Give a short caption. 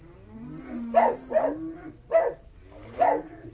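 A goat being milked by hand into a galvanized metal pail.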